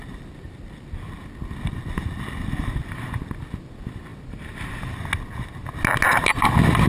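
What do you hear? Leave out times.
Grass and reeds rustling and brushing against a body-worn camera as the wearer moves through them, in several bursts with quieter spells between, and a few sharp clicks of handling.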